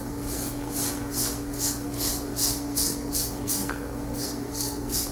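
Merkur 34C double-edge safety razor scraping through about a day and a half of lathered stubble in short strokes, a quick rasp about two to three times a second, over a faint steady hum.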